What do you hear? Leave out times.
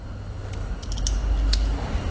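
Scattered clicks and knocks of a screwdriver with a Torx bit being fitted to and worked on a screw inside a car door, over a low rumble.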